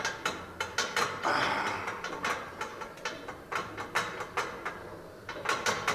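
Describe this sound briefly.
Irregular metallic clicks and clanks of gym weights and barbell equipment.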